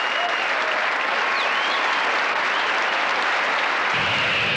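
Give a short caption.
Large audience applauding and cheering, with shouts and whistles throughout.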